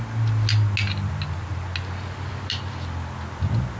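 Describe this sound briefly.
Screwdriver working small screws into a motorcycle carburetor's accelerator-pump cover: scattered sharp metallic ticks as the tip seats and turns, over a low steady hum.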